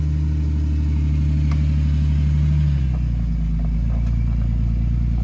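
1990 Jeep Cherokee XJ's 4.0 straight-six with a Flowmaster 40 Series exhaust, running at low revs as the Jeep crawls up a steep dirt slope. Its note changes about two and a half seconds in.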